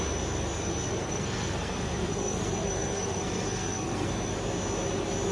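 Daewoo Puma CNC lathe running: a steady mechanical hum with a thin, steady high-pitched whine over it.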